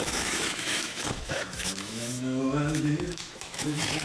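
Utility knife cutting through the packing tape of a cardboard box: a run of short, scratchy strokes in the first half, then a low voice talking over it.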